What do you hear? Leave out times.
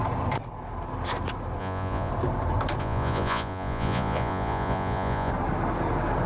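KhTZ-17221 tractor running, heard from the cab.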